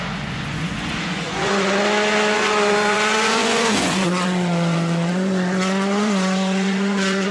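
Hyundai i20 Rally2 car's engine held at high revs as it passes sliding on gravel, with gravel and tyre noise under it. The engine note steps up a little under one and a half seconds in and drops back just after three and a half seconds in.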